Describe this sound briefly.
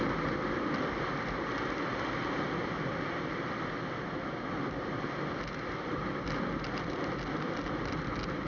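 Steady wind rush and road noise from a motorcycle riding at highway speed, picked up by a camera mounted on the bike.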